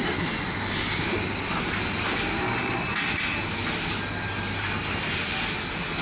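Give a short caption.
Automatic circular-blade PCB depaneling machine running as it cuts a circuit-board panel and feeds the boards out on its conveyor.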